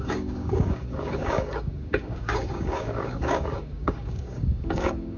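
Wooden spoon stirring a thick blended mango sauce in a metal pan, scraping the pan and squelching through the sauce in repeated strokes, with a brief pitched squeak near the start and again near the end.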